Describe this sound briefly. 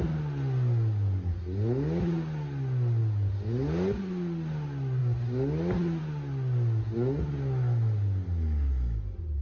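Suzuki Swift Sport ZC33S's 1.4-litre turbocharged four-cylinder through a TM-SQUARE R-60 aftermarket exhaust, stationary and warming up: idling.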